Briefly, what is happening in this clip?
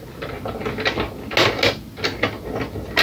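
Plastic clicks and knocks from handling a Kyocera DK-150 drum unit: parts snapping and the housing being turned over.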